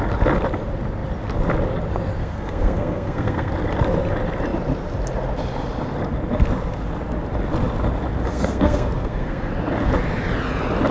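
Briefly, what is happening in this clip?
Longboard wheels rolling over a paved footpath: a steady rumble with occasional sharp clicks and knocks from joints and bumps in the pavement, with road traffic passing alongside.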